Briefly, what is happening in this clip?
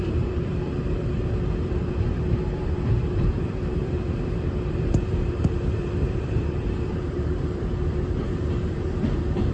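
A Gwangju Metro Line 1 train running at speed, heard from inside the car.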